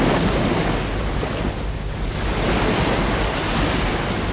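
Sea waves on open water, a steady rush that swells and ebbs every few seconds, with wind.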